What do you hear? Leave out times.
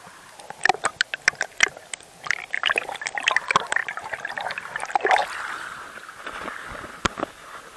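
Seawater sloshing, gurgling and bubbling against a camera's microphone as the camera is dipped into a rocky tide pool.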